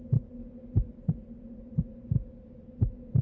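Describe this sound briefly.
Film sound-design heartbeat.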